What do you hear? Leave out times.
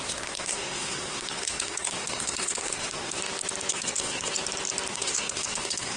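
A multi-tool cutting and working through the thin metal wall of a tin can to open a feed door for a hobo stove: a dense, irregular run of small scratching clicks and crunches, with sharper flurries at several points.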